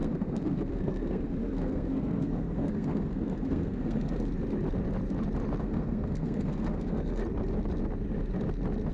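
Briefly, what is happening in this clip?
Wind rushing over a bike-mounted action camera as a mountain bike is ridden, with the rumble of the ride beneath it: a loud, steady, low roar with many small rattles throughout.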